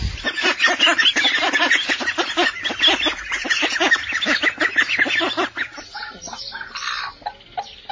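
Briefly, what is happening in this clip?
Chickens clucking.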